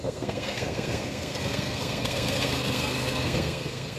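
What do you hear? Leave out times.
The small engine of an AGROTK QH12 mini excavator runs steadily as the machine tracks across gravel with its dozer blade down, the tracks and blade scraping the gravel.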